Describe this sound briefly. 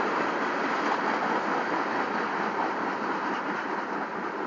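CSX freight train's tank cars rolling past, a steady noise of steel wheels on the rails that slowly grows quieter.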